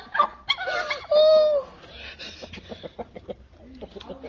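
Chickens squawking: a run of short calls, then one longer, loud squawk about one and a half seconds in, followed by faint scuffling and clicks.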